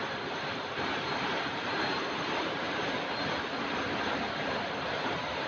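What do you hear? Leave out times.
Loud, steady din of a ship's engine room, its diesel generator engines running.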